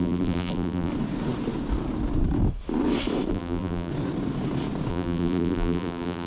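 Wind rumbling on the microphone, with brief hissing scrapes of snowboard edges sliding over snow, once under half a second in and again about two and a half seconds in.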